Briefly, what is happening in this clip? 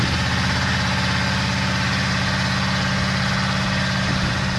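Pasquali 425 compact tractor's 30 hp engine running steadily while pulling a plough through soil.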